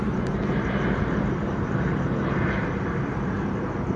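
Steady low mechanical hum with a few faint steady low tones underneath, unchanging throughout.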